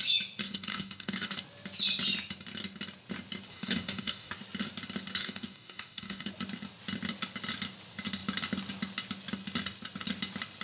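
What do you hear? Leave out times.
Popcorn kernels popping in hot oil and butter inside a closed aluminium pressure cooker, its lid on without gasket or whistle.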